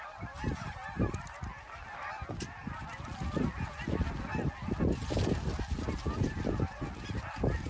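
A large flock of geese calling, many honks overlapping into a continuous chatter, with irregular low buffeting of wind on the microphone.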